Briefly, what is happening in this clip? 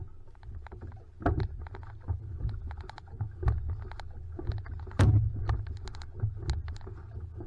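Va'a outrigger canoe under steady paddling.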